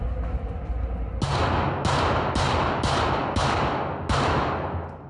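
Six handgun shots fired in quick succession, starting about one and a half seconds in and spaced roughly half a second to just under a second apart. Each shot is followed by a long echoing tail inside the indoor range.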